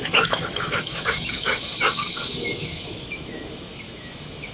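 Chocolate Labrador retriever panting rapidly close to the microphone, a quick run of short breaths that fades after about three seconds.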